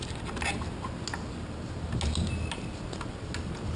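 A handful of light, irregular metal clicks and taps as a small hand tool works a collar along the neutral-switch shaft inside a Toyota A340 automatic transmission case; the sharpest click comes about halfway through.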